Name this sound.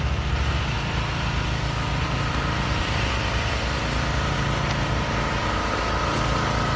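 outdoor ambience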